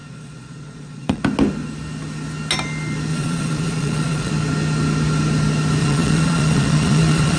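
A few sharp knocks and a click, then a steady machine hum with a faint whine that slowly grows louder.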